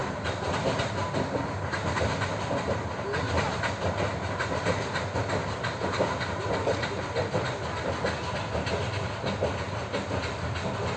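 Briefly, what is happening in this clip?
Nilgiri Mountain Railway X-class steam locomotive working uphill, pushing its train: steady hissing and working noise that slowly grows fainter as it moves away.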